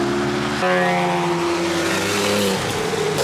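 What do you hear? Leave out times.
Modified cars accelerating away one after another, engines revving hard and climbing quickly in pitch before each sound breaks off abruptly. Tyres hiss on the wet road underneath.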